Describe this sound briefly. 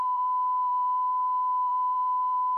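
The standard 1 kHz line-up test tone of a broadcast tape's bars-and-tone leader: a single steady beep at one fixed pitch, unbroken and unchanging in level.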